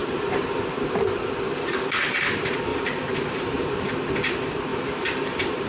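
Scattered clicks and taps from hand tools bolting a car's A/C condenser to the radiator, loudest as a close pair about two seconds in, over a steady low hum.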